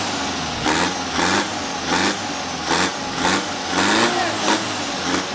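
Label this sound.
diesel truck engine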